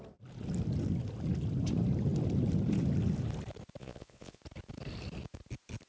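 Wind rumbling on the microphone for about three seconds, then dropping to a weaker, choppy gusting near the end.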